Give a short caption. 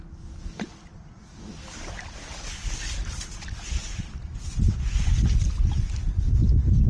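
Wind buffeting the microphone in gusts.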